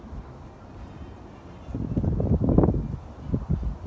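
Wind buffeting the phone's microphone outdoors: a low rumbling burst about halfway through, then a few short low thumps.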